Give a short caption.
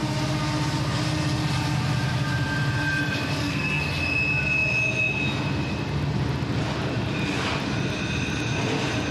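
Union Pacific diesel freight locomotives rumbling past.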